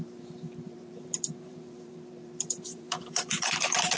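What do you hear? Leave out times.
Typing on a computer keyboard: a few scattered keystrokes.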